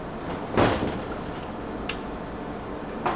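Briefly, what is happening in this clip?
Breaker bar and socket working the cylinder-head nuts loose on a two-stroke golf cart engine.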